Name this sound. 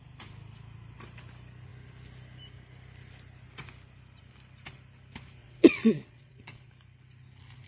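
engine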